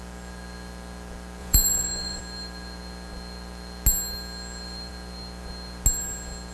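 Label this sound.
bell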